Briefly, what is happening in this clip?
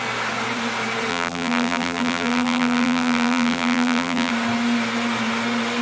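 Electric countertop blender running steadily at one speed with a steady hum, blending used cooking oil and dissolved caustic soda into a creamy soap batter.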